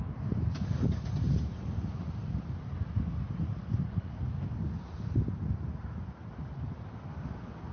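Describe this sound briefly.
Uneven low rumble of a handheld phone microphone carried outdoors while walking: wind and handling noise over distant road traffic, with a few faint light clinks.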